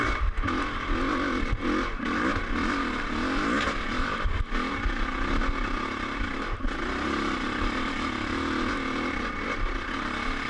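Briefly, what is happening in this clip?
Dirt bike engine revving up and down under load while climbing a steep dirt trail.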